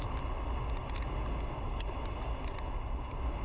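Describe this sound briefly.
Motorcycle on the move at a steady pace: engine and wind noise on the microphone hold at an even level throughout.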